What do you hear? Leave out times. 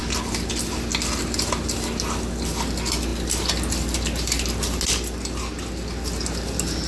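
Husky puppy chewing and crunching a raw chicken neck held in a hand.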